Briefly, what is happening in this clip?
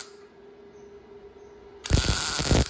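MIG welding arc crackling and hissing.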